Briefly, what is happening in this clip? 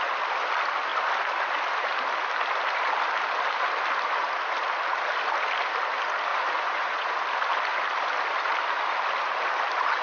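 Shallow rocky stream running over stones: a steady rush of water over the riffles, with small splashes flecking it throughout.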